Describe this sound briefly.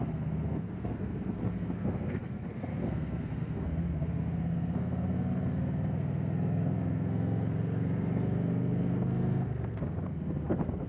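Harley-Davidson Road Glide Special's V-twin engine running at road speed, with wind rushing over the microphone.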